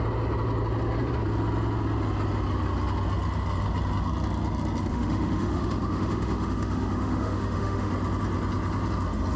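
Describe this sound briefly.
Dirt super late model race car V8 engines idling steadily.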